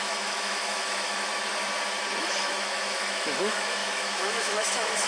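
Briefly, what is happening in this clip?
Steady mechanical hum of a petrol-station fuel dispenser pumping petrol.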